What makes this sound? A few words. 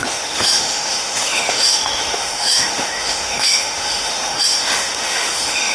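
hummingbird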